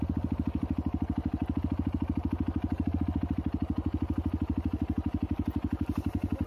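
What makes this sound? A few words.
motorcycle engine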